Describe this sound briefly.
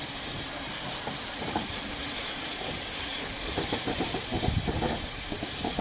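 Narrow-gauge Kerr Stuart 0-6-2T steam tank locomotive moving slowly with its cylinder drain cocks open: a loud, steady hiss of steam over irregular low thumps.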